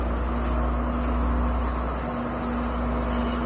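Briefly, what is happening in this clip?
Train's low rumble and engine drone.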